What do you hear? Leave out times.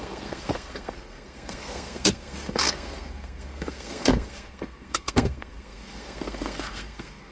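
Clicks and knocks of an Opel Astra's interior being handled: the centre armrest lid moved early on.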